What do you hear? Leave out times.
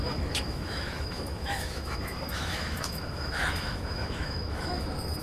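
Crickets trilling steadily on one unbroken high note over a low steady rumble.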